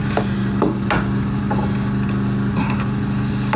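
A handful of short, sharp clicks and knocks of blue PEX water pipe, its black crimp ring and a push-in fitting being handled. The loudest click comes just under a second in, over a steady low hum.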